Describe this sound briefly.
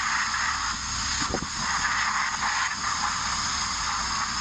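Abrasive media blaster hissing steadily as it blasts the steel bodywork of a Mk1 Ford Transit van.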